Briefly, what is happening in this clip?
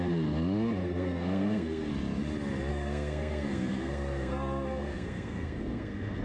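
Motocross bike engine heard close from the bike itself, revving up and dropping back over and over as the rider opens and closes the throttle and shifts around the track.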